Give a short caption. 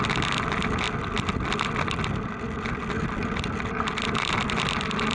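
Vehicle engine and road noise, loud and steady, with a rough, fluttering texture.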